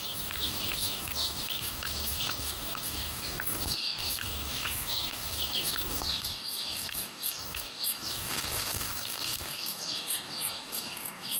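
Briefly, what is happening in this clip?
Outdoor bird and insect ambience.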